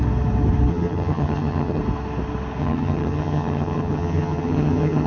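John Deere 5830 self-propelled forage harvester chopping corn for silage, with the silage truck running alongside. Engines run steadily, with a low rumble and a few steady humming tones.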